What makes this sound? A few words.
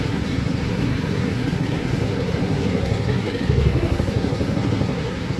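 diesel engine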